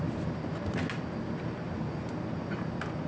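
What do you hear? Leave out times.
HP EliteBook x360 1030 G2 laptop's aluminium case being turned over and set down on a work table: a few light clicks.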